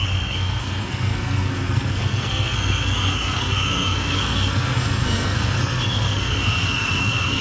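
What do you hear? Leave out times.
Supercharged LS V8 in a Chevelle idling.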